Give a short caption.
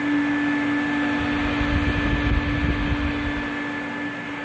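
Quantum X upright water-filtration vacuum running steadily, a continuous motor rush with a constant hum.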